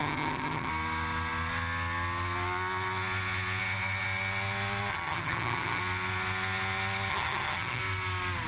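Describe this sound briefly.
Sportbike engine under hard track riding, its pitch climbing through the revs under acceleration, dropping sharply at gear changes and falling away under braking, with steady wind rush.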